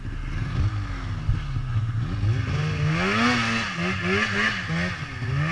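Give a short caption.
Polaris PRO RMK 800 two-stroke snowmobile engine working through deep powder, its revs rising and falling again and again with the throttle.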